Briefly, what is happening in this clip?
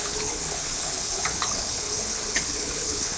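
Knife cutting a tomato on a stainless steel plate: light, irregular taps of the blade on the metal, about eight of them, over a steady background hiss.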